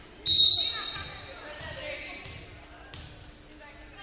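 Referee's whistle: one short, sharp blast about half a second in, ringing on in the gym's echo. It is the signal for the next serve. A ball is bounced on the hardwood floor with dull thuds about twice a second.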